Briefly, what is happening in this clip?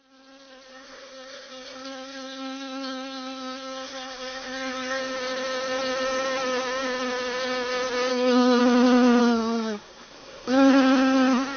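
A bee buzzing in flight.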